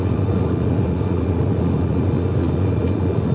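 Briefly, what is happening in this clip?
Cabin drone of an ATR 72-500's Pratt & Whitney PW127 turboprop engines and six-blade propellers in flight: a steady low propeller hum with a fainter high whine above it.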